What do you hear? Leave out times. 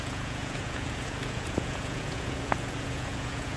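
Heavy rain pouring down in a dense steady hiss.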